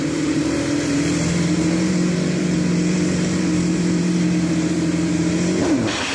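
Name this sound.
pickup truck engine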